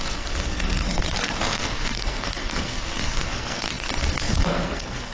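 Steady rain-like hiss with scattered sharp pops and a low hum underneath.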